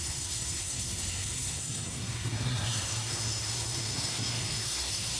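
MARC commuter train's diesel locomotive running past with its coaches. A thin, high-pitched wheel squeal comes in more strongly about two and a half seconds in.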